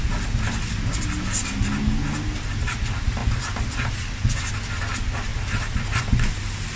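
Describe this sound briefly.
Felt-tip marker writing on paper: faint scratching from a string of short pen strokes.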